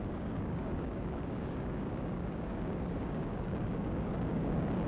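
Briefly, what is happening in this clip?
Falcon 9 rocket's nine first-stage Merlin engines running at full thrust during ascent.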